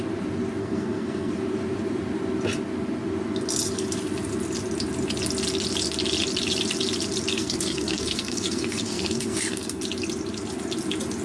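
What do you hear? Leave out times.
A steady low rushing noise throughout, with a few scattered light clicks.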